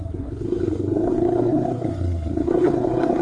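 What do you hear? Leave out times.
Honda 400EX sport ATV's single-cylinder four-stroke engine running under changing throttle while riding a dirt trail, heard from the rider's helmet.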